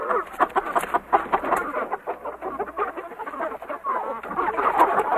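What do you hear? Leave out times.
A busy chicken coop: many hens clucking and calling at once in a continuous, overlapping din that rises and falls in loudness.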